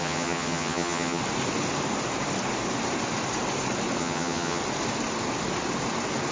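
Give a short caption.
Heavy rain falling steadily, with runoff pouring off the roof edges and splashing below.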